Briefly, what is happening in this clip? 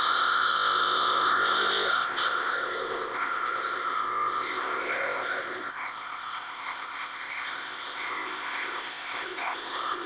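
Small two-stroke moped engines running hard off-road, heard close from on board one of the bikes: the nearest engine revs up and down.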